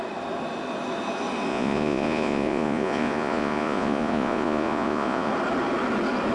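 Tram running on rails, its rumble building over the first two seconds and then holding steady, with a faint high whine above it.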